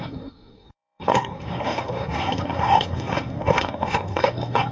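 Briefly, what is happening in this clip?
Gritty scraping, squeaking and clicking of a light bulb being screwed into a metal clamp lamp's socket.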